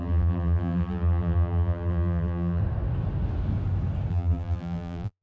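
Red-and-white city tram travelling close by, a steady low rumble of its motor and steel wheels on the rails. The sound cuts off suddenly near the end.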